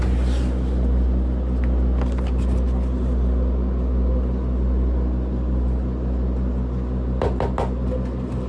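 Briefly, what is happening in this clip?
Cardboard packaging of a Hot Toys collector figure being handled as the box is opened: soft sliding and scraping as the inner box moves against its sleeve.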